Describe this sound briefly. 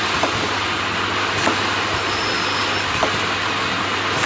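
CX-YGF e-liquid filling, plugging and capping machine running: a steady mechanical whirr over a low hum.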